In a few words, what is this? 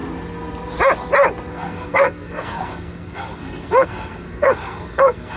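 dog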